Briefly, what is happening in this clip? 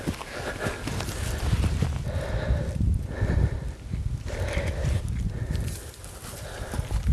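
Wind gusting on the microphone, an uneven rumble, with rustling and scuffing as people crawl over dry, burnt grass.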